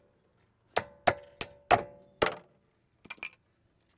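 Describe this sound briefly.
Hammer blows on steel, pounding the retainer spring clip out of a Chevrolet P30 front brake caliper: two quick runs of about five sharp, ringing metal-on-metal strikes each.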